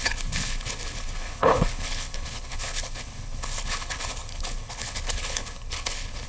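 Plastic bag crinkling and tearing as it is handled and pulled open by hand, a run of small crackles with one sharp click about one and a half seconds in.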